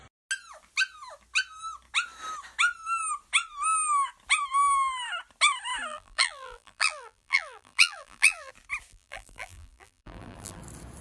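A puppy howling in a quick run of short, high cries, each sliding down in pitch, some longer and drawn out. The cries stop about a second before the end and give way to a steady hiss.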